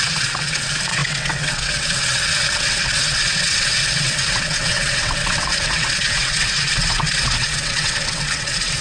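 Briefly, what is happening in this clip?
Electric mountain bike riding over a loose dirt and gravel trail: tyres crunching and hissing steadily, with scattered small clicks and knocks.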